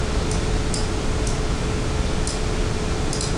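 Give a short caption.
Computer mouse button clicks, irregular and several in quick pairs, over a steady faint electrical hum and hiss.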